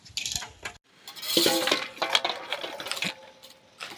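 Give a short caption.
Short clinks and knocks of bricklaying work, bricks and a mason's trowel striking one another.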